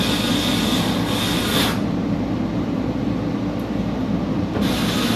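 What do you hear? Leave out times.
Cordless electric screwdriver driving screws into the underside of a car's front splitter.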